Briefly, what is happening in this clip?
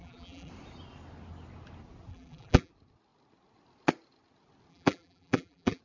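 Glock 42 green-gas blowback airsoft pistol firing six shots, each a sharp crack.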